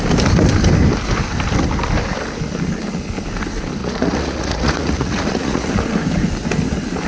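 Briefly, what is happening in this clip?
Wind buffeting the microphone as a mountain bike is ridden down a rough trail, with many short knocks and rattles from the bike.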